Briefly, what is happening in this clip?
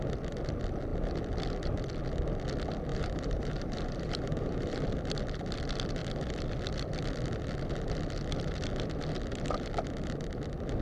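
Steady wind rush on a Contour+ action camera's microphone while riding a road bicycle at speed, with tyre and road noise underneath. It begins abruptly and stays even throughout.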